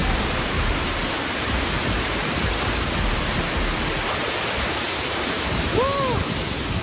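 Large waterfall's steady, dense rush of falling water. About six seconds in, a short rising-and-falling vocal "ooh" sounds over it.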